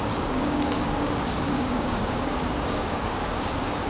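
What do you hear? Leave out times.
A flying insect buzzing in a low hum that comes and goes, over a faint outdoor hiss.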